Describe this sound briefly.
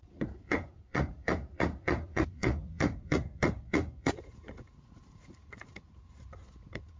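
Hammer blows on a thin metal wire ring laid over the steel anvil of a bench vise: a run of four sharp strikes, a pause with a few single blows.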